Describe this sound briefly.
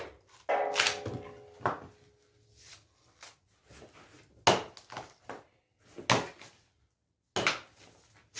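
Axe chopping the thick bark off a tree trunk: a dozen or more sharp, irregularly spaced chops as slabs of bark are split away.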